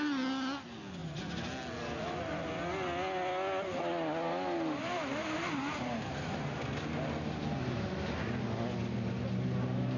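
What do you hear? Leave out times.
Autocross racing buggies' engines running hard around a dirt track, the revs swinging up and down repeatedly through gear changes and corners, with more than one car heard at once.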